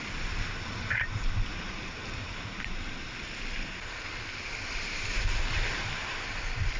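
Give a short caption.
Rushing white water of an artificial rapid, heard from a camera on a kayak.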